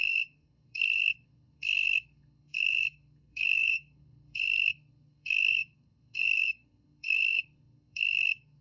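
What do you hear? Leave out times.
Broad-winged tree cricket (Oecanthus euryelytra) singing at 22 °C.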